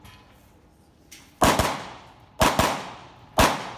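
A semi-automatic carbine fired in rapid strings: sharp shots in three quick groups about a second apart, each ringing out across the range.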